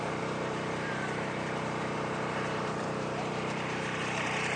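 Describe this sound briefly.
A small engine running steadily at one constant speed, a low droning hum that does not rise or fall.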